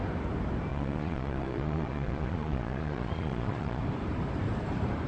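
Airbus A321-211's twin CFM56 jet engines at takeoff thrust, a steady rumble as the airliner accelerates down the runway on its takeoff roll.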